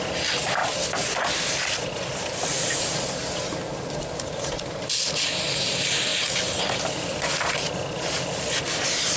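Paper rustling as the pages of a softcover coloring book are turned and smoothed flat by hand, with soft rubbing of palms sliding over the paper. It comes in a few short surges.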